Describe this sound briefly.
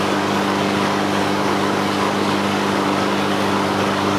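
Honda HRN216 walk-behind lawn mower's single-cylinder Honda GCV170 engine running steadily at about 3,000 rpm.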